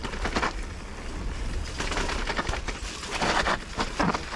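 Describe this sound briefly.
Mountain bike descending a muddy dirt singletrack: a steady heavy wind rumble on the helmet-mounted camera, with the tyres rolling over dirt and roots and the bike rattling irregularly over bumps.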